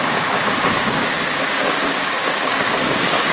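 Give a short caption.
Water jetting from a fire hydrant sheared off by a car, around 2000 gallons a minute, as a steady rushing hiss.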